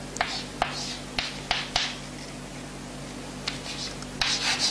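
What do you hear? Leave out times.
Chalk writing on a chalkboard.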